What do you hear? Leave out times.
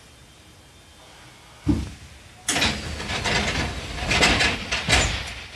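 Passenger doors of a stopped Tokyu 1000 series train opening: a low thump.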